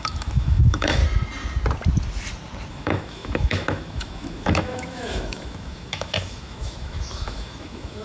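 Small hard plastic toy animals being handled and set down on a plastic tabletop: a series of sharp clicks and taps over low handling rumble.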